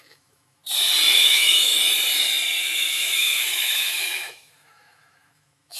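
A man breathing slowly and audibly in a controlled breathing exercise. One long, loud breath lasts nearly four seconds, and a second begins near the end.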